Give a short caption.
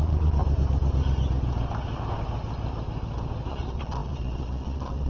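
GMC Suburban towing a loaded flatbed trailer on the road: a steady low rumble of engine and road noise, with wind on the microphone, picked up at the rear window.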